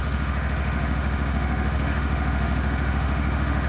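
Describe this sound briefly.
Kohler Command engine of a Grasshopper zero-turn mower running steadily.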